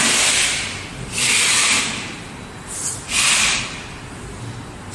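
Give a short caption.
Short puffs of breath-like hiss.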